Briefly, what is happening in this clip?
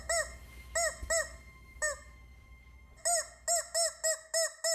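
Rubber chicken squeeze toys squeaking in quick runs, each squeak a short rise and fall in pitch.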